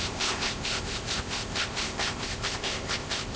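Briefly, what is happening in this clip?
Paintbrush scrubbing oil paint onto canvas in crisscross strokes.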